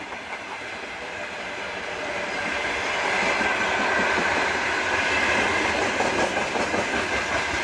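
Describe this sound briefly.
Freight wagons of a long train rolling past close by, their wheels clattering steadily over the rail joints with a continuous rumble.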